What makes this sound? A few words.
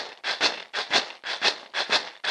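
scratching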